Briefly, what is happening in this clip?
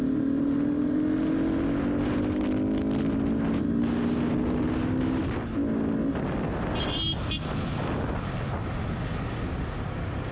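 Sport motorcycle engine under way.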